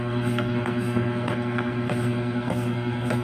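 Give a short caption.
Scattered plastic clicks and taps from handling an analog multimeter's case and working a screwdriver on its back battery cover.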